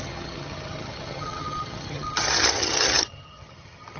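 Heavy machinery engine running low and steady, with a forklift's reversing beep sounding twice around the middle. Then comes a burst of hiss under a second long that cuts off suddenly.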